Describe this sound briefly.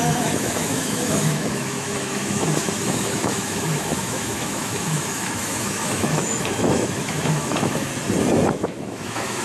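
Diesel engine of an amphibious long-reach excavator running as the boom works, a steady rumble with several louder swells of noise rising and falling, and voices in the background.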